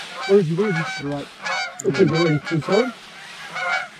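A flock of Canada geese honking in flight, many deep honks and higher calls overlapping. The calling thins briefly about three seconds in.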